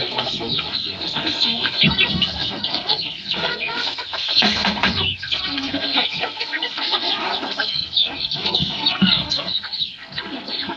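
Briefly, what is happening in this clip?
A flock of domestic chickens, hens and cockerels, clucking and cheeping continuously, many birds at once, as they crowd round to be fed, with occasional short knocks.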